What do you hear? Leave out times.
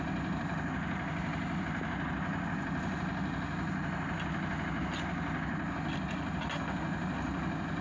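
An engine running steadily in the background, with a few light metallic clinks from a steel rebar being bent into a column tie with a hand bending key against nails set in a wooden plank.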